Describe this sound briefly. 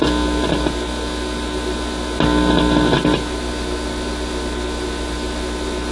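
Steady mains hum from an Admiral suitcase record player's amplifier and speaker while wires are being clipped onto the pins of its replacement stereo cartridge.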